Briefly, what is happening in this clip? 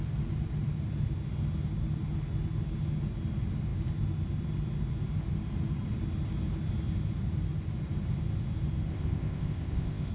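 Steady low rumble inside a jet airliner's cabin during descent: engine and airflow noise heard from a window seat beside the engine, with a few faint, high, steady whines above it.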